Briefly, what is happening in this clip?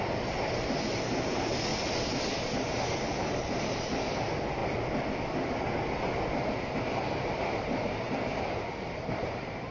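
A Tokaido Shinkansen N700-series trainset pulling out of the platform: a steady rumble of wheels and running gear with a hiss, slowly growing louder as it gathers speed.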